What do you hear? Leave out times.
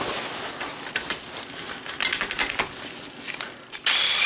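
Light clicks and knocks as the tool is set on.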